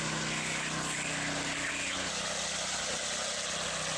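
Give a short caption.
Walk-behind power trowel's small gasoline engine running steadily as it finishes the concrete slab, its pitch wandering slightly.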